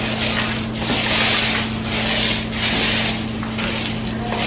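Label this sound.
paint roller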